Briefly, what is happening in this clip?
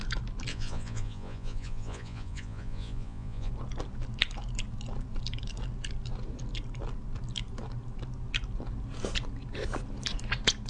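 Close-miked eating of small spicy sea snails: shells clicking as they are handled and picked with a toothpick, and chewing, heard as a steady scatter of small sharp clicks.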